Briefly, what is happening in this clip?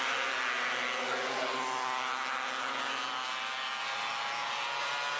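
Several 270cc micro sprint car engines racing at high revs, their overlapping notes rising and falling as the pack runs through the turns.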